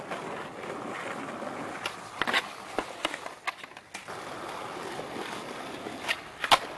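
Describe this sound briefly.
Skateboard wheels rolling over paved ground, with about seven sharp clacks spread through it as tricks are popped and landed on the flat and on ledges.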